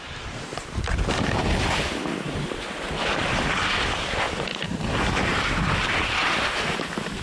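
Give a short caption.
Skis sliding and scraping down a steep snow slope, with wind rushing over the microphone.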